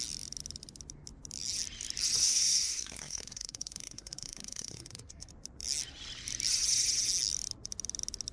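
Spinning reel cranked in short bursts, its gears whirring with light clicks, as a jig is retrieved.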